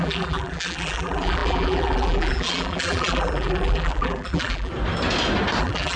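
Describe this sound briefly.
Steel engine hoist carrying a wooden lifting beam being rolled and worked into a truck cab's door opening: rolling rumble with creaks and many irregular knocks and clanks of metal and wood.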